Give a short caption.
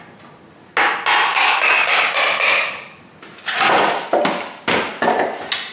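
A wooden mallet knocking apart the joints of a heavy timber sawhorse.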